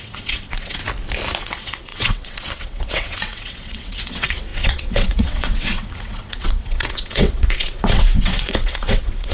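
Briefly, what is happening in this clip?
Thick glitter slime being stretched, folded and squeezed by hand, giving a steady run of crackling, popping clicks.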